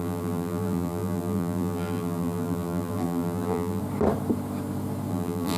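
A steady, low electrical hum, with a sharp knock about four seconds in and a lighter one just after.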